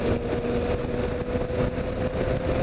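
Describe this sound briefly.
Kawasaki KLR 650 single-cylinder engine running at a steady cruise, heard under a steady rush of wind and road noise, its note climbing slowly as the bike gathers speed.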